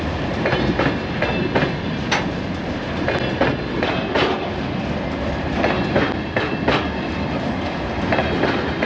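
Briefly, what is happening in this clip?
Freight train of covered hopper wagons rolling past at close range, the wheels clattering over the rail joints in rapid sharp clicks over a steady rumble.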